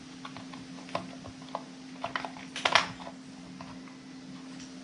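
Light clicks and taps of metal Torx bit sockets being handled and lifted out of their plastic storage case, the loudest cluster about three seconds in, over a steady low hum.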